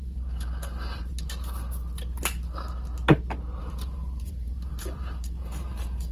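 A plastic spice shaker of onion powder being shaken over raw chicken, then handled and put down: a few sharp clicks and knocks, the loudest a little over three seconds in and two more near the end, over a steady low hum.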